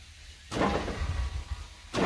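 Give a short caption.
A heavy wild service tree log being shoved and shifted on a wooden beam on a sawmill bed: a run of dull knocks and scrapes.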